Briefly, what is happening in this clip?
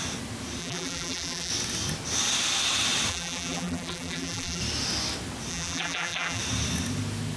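English bulldog snoring while asleep sitting up: a run of slow, raspy breaths, each with a high whistle.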